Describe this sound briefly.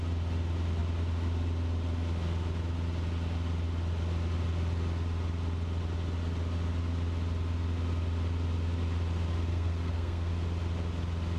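Cessna 150's four-cylinder Continental O-200 engine and propeller droning steadily in flight, heard from inside the cabin.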